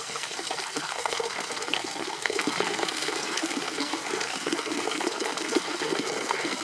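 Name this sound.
fountain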